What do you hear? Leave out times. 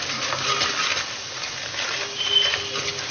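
Wooden spatula stirring and scraping in a non-stick kadai while a tadka (spices tempering in hot oil) sizzles under it, with spice powder being stirred in. Irregular short scrapes sit over a soft, steady sizzle.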